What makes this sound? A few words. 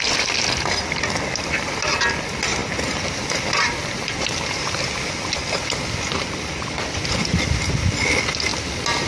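frying oil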